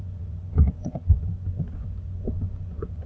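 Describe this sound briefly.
Computer keyboard being typed on, a few soft, scattered keystrokes over a steady low hum.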